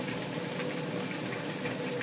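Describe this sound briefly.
Hot oil bubbling and crackling faintly around an egg-battered sandwich deep frying in a small saucepan.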